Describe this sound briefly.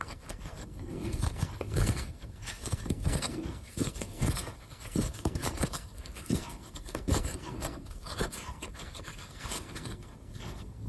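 Crochet hook working white yarn in single crochet stitches: faint, irregular small clicks and scratchy rustles of the metal hook and yarn being handled.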